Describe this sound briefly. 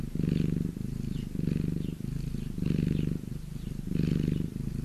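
Domestic cat purring.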